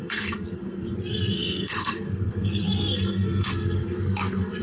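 Metal spoon stirring yogurt raita in a bowl, with about four short clinks and scrapes against the bowl's side and a soft wet stirring sound between them.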